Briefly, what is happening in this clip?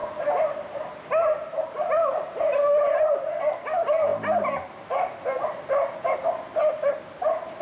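A pack of beagles baying and yipping as they run a rabbit on scent.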